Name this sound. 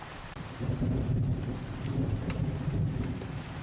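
thunderstorm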